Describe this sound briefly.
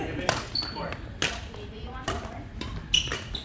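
Badminton rally.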